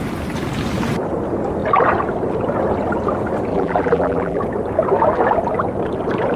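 Water lapping and sloshing around a small boat, with a few small splashes. The high hiss behind it cuts out suddenly about a second in.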